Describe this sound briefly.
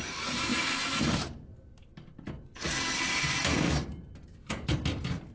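Hand tools clinking and knocking while a furnace is worked on.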